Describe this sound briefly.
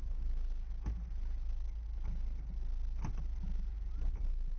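Interior sound of a LADA 2104 driving slowly: the four-cylinder engine and road noise make a steady low rumble in the cabin, with a few sharp knocks or clicks along the way.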